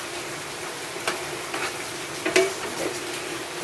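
Metal ladle clicking and scraping against a stone-coated pan while stirring a thick sauce: a handful of light knocks, the loudest about two and a half seconds in, over a faint steady hum.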